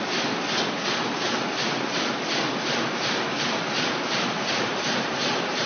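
Computer-controlled automatic warping machine running, yarn drawing off the cones on its creel: a steady mechanical hiss that pulses evenly about three times a second.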